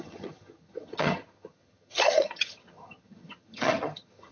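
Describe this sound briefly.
A wine taster sipping white wine and slurping and swishing it in the mouth, drawing air through it: a series of about five short sucking, hissing noises.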